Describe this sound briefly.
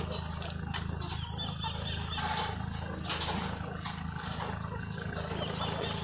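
A flock of caged white point-of-lay hens calling, with many short calls scattered through, over a steady low hum.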